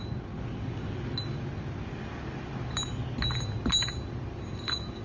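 Small cast iron weight plates clinking against each other as they hang and swing from a fishing line: four short metallic clinks with a brief ring in the second half, the third the loudest, over a steady low hum.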